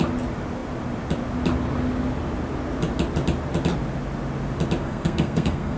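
Computer mouse clicking in small quick groups of clicks, over a faint steady low hum.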